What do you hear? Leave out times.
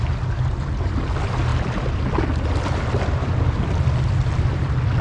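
Small sea waves washing and lapping against shore rocks, over a steady low rumble of wind on the microphone.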